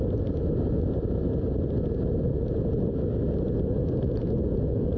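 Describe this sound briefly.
Honda 125cc motorcycle running at road speed on a wet road, its engine note under heavy wind and road noise.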